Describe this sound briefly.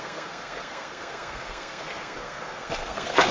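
Shallow stream running over cobbles, a steady rush of water.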